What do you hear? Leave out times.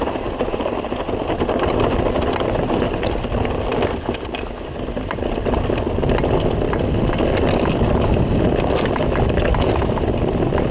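Mountain bike rolling downhill on a dirt and gravel trail: a steady rumble of tyres on the ground with frequent rattles and knocks from the bike over bumps.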